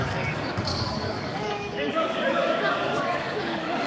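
A basketball being dribbled on a gym's hardwood floor, bouncing repeatedly, with voices in the hall behind it.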